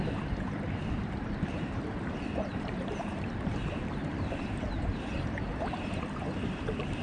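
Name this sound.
river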